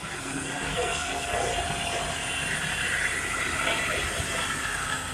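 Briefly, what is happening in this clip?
Water rushing from a fire hose.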